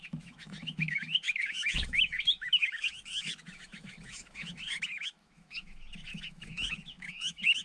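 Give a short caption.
A flock of finchbills chattering and calling with busy, overlapping chirps while feeding.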